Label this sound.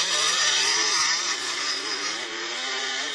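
dirt bike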